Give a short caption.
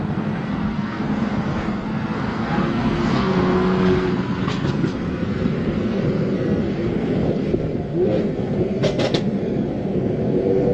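Straight-piped 2015 BMW F80 M3 with a twin-turbo inline-six, M Performance exhaust and secondary cat delete, driven hard: the engine revs up and falls back again and again as it pulls through the gears. A few sharp cracks come through along the way.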